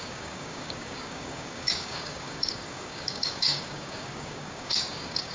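A handheld stainless-steel knife sharpener being turned over in the hand: a few faint, scattered metallic clicks and taps from its plates and wheels, with near silence between.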